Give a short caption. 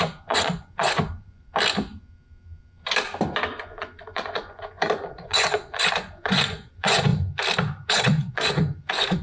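Hand ratchet with a 9/16-inch socket tightening a nut onto a 3/8-inch machine bolt.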